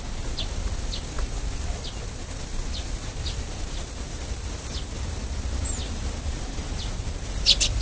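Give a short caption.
Small songbirds chirping.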